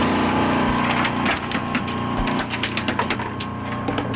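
Boat engine running steadily with water rushing along the hull. From about a second in, a run of sharp, irregular clicks and knocks comes in.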